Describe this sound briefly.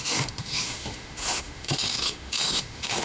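Flat metal spoon scraping thick, fresh frost off a freezer's walls and floor.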